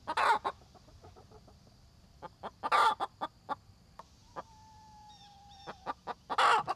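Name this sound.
chicken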